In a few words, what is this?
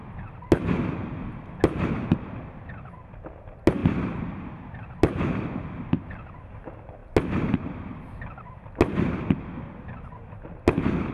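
firework cake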